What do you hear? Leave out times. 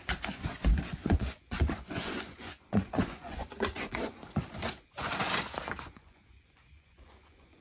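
A cardboard shipping box being opened by hand, with tearing, scraping and crinkling of cardboard flaps and plastic packing wrap in irregular bursts.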